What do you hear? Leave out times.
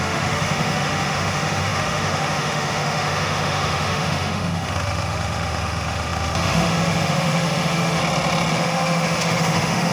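Sonalika DI 35 tractor's three-cylinder diesel engine running steadily while its hydraulics tip the loaded trailer.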